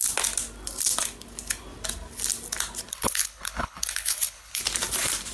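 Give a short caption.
Thin plastic protective film being peeled off a new smartphone, crinkling and crackling in quick irregular rustles.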